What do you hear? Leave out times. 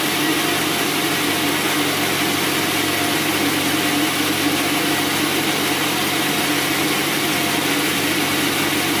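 Vertical bandsaw mill running without cutting: a loud, steady mechanical drone with a strong low hum.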